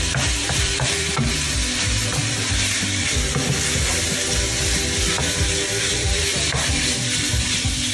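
Minced pork sizzling in a non-stick frying pan while a wooden spatula stirs it, scraping and knocking against the pan now and then, with the sharpest knock about six and a half seconds in.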